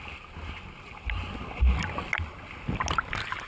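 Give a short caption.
Sea water splashing and sloshing around a GoPro at the surface while its wearer swims.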